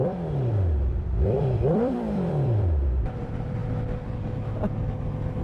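Honda inline-four sportbike engine revved twice, each time rising quickly and falling away slowly. After a cut about three seconds in, the same bike drones at a steady pitch at speed.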